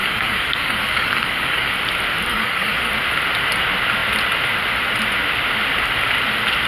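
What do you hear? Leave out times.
Snowstorm outdoor ambience: a steady hiss with a few scattered sharp ticks.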